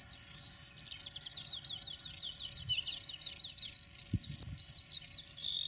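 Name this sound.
cricket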